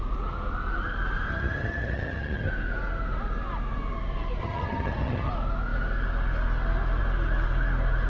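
Emergency vehicle siren: one slow wail rising and then falling over about five seconds, then switching to a fast warbling yelp that grows louder toward the end. A steady low traffic rumble runs underneath.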